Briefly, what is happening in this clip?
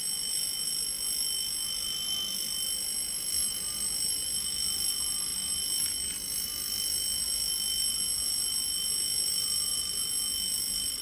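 Level crossing's electric warning bell ringing continuously as a steady, high, alarm-like ring, over a constant low rumble.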